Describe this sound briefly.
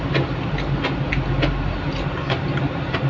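Close-up chewing of a mouthful of rice and salted fish: many small, irregular wet clicks from the mouth.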